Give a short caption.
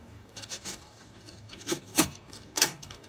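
Stainless-steel stove parts and a wire-mesh grate being handled, giving several sharp metal clinks and knocks.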